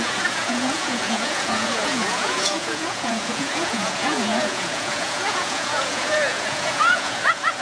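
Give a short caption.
Fountain jets splashing steadily into a shallow pool, with the chatter of a crowd of people around it.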